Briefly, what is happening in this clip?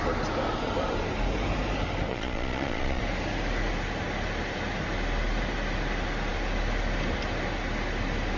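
A Nissan 370Z's V6 engine, heard from inside the cabin, rising and falling in pitch several times as the car is accelerated and shifted through the gears of its manual gearbox. Steady road and cabin rumble sits underneath.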